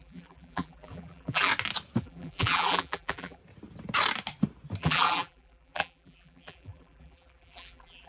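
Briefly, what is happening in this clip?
A corrugated cardboard shipping box being handled: flaps folded and pressed down, with irregular scrapes, rustles and taps.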